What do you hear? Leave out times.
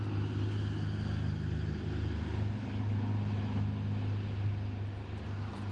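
Steady low rumble of a running engine.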